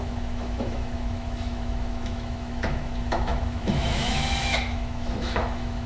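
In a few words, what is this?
drill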